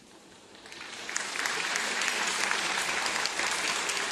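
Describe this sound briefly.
Audience applauding: a quiet stretch.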